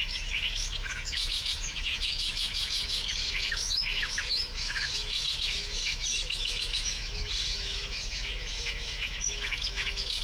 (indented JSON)
{
  "title": "Dawn Chorus at a small remaining wetland on 상중도 Sang Jung Island",
  "date": "2018-06-17 05:15:00",
  "description": "Surrounded by farmland there is a small area of wetland (slow moving fresh water) on Sang Jung Island...the bird, amphibian and insect activity is quite dense...however there is also human-made noise from nearby roads and urban areas.",
  "latitude": "37.90",
  "longitude": "127.72",
  "altitude": "76",
  "timezone": "Asia/Seoul"
}